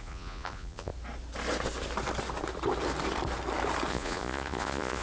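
Backpack being handled and rummaged through: fabric rustling and crinkling with small clicks and knocks, getting busier after about a second and a half.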